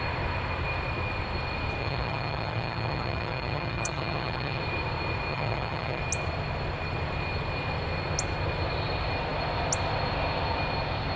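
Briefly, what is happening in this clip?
Designed industrial drone of the kind meant to make an idle factory sound as if it is running: a steady low mechanical rumble with two steady high whining tones.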